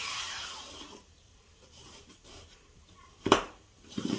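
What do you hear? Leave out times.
A line being drawn onto cloth along a metal ruler.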